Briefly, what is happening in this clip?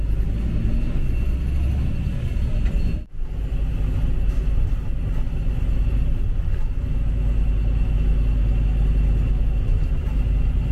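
Bus engine and road rumble heard from inside the cabin while under way, steady and low.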